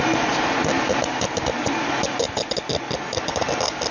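A fingernail scraping across the layer lines of an unsmoothed 3D-printed PLA part: an irregular run of quick clicks and scratches over a steady hiss.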